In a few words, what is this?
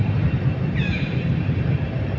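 bird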